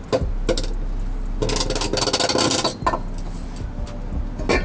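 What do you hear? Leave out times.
Stock steel exhaust mid pipe of an Acura RSX Type S being worked free from under the car and brought down onto concrete: scattered metal clinks and knocks.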